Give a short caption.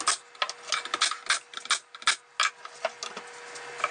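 Pneumatic nailer tacking glued wooden trim strips onto a plywood pallet deck: clusters of sharp shots and knocks, mixed with the rubbing and clatter of wood strips being handled and pressed into place.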